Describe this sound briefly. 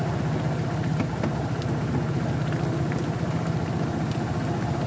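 Diesel-hydraulic miniature railway locomotive's engine running steadily under way, a constant low drone, with the noise of the train's wheels running on the rails.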